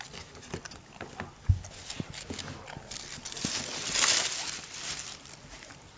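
Close handling noise: scattered soft taps, a sharp thump about one and a half seconds in, then a louder rustle of fabric and fur brushing together around three and a half seconds in.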